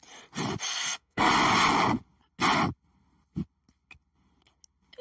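A person's loud, breathy bursts close to the microphone, three in a row with the middle one the longest, followed by a few faint clicks.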